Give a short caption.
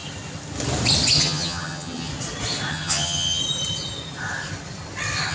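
House sparrows chirping in short, scattered calls from a feeding flock.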